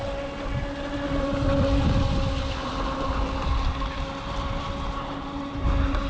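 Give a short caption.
UDIRC Arrow RC speedboat's electric motor running with a steady whine that swells and fades a little as the boat turns across the water.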